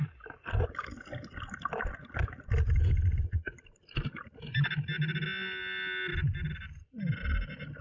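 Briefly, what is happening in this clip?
A scuba diver breathing underwater through a regulator in a slow, even cycle.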